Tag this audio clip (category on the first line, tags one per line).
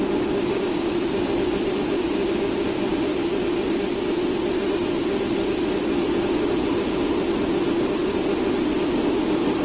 Soundscapes > Nature
weather-data
raspberry-pi
alice-holt-forest
natural-soundscape
Dendrophone
artistic-intervention
phenological-recording
soundscape
nature
data-to-sound
sound-installation
field-recording
modified-soundscape